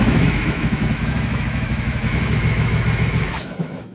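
Riding lawn mower's engine running steadily, its no-start cured now that it has gas in the tank, then shut off and cutting out shortly before the end.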